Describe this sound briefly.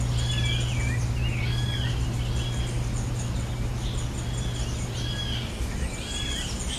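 Songbirds chirping over and over in short, quick arching notes, with insects buzzing high above them and a steady low hum underneath.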